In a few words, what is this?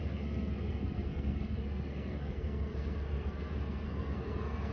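motor grader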